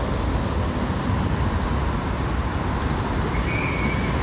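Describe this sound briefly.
Steady outdoor traffic noise: a continuous low rumble of passing road traffic with no distinct events.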